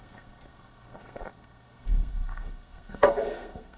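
A man sipping water from a glass, with faint swallowing and mouth sounds. About two seconds in there is a low, muffled rumble, and a short breath follows near the end.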